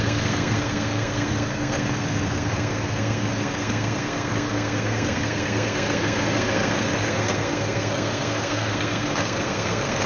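A car engine idling steadily, an even low hum that does not change.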